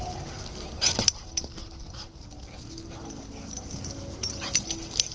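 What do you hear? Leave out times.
Dog whining in short, wavering calls during play, with several sharp knocks.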